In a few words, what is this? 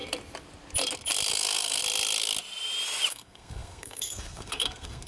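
impact wrench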